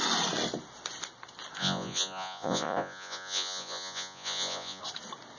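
Blue painter's masking tape being pulled off its roll and pressed onto a chalkboard's wooden frame: a peeling rasp at the start, then scattered crinkles, small clicks and rustles, one sharper crack a little under three seconds in.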